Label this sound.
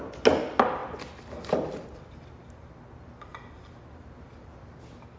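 wooden blocks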